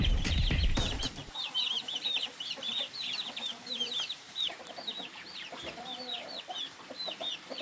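Chickens peeping in a rapid string of short, high, falling calls, with a few lower clucks mixed in. These follow a loud noisy burst with a few sharp clicks that ends about one and a half seconds in.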